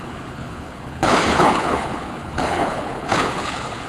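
Three loud shots, the first about a second in, the others about two and a half and three seconds in, each ringing on in a long echo. These are street troops firing tear-gas rounds.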